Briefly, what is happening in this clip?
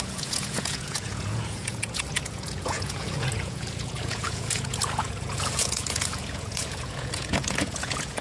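Light splashing and trickling of shallow muddy water as fish flop and hands grab at them, with many small scattered clicks and a couple of brief louder splashy bursts.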